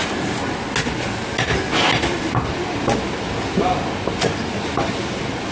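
Butcher's knife chopping and knocking goat meat against a wooden chopping block: about eight sharp, irregular chops, the loudest about half a second in and near the end.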